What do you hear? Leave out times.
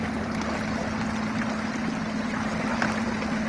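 Water rushing and splashing along the hull of an inflatable boat under way, over the steady low hum of a Fisher 55 electric trolling motor.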